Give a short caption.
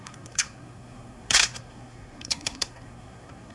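Nikon FM2 35 mm film SLR being worked by hand, over and over.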